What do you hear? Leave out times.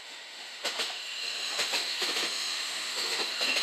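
A four-car JR West 227 series electric multiple unit running past, its wheels clicking in quick groups over the rail joints, with a steady high whine above the clicking.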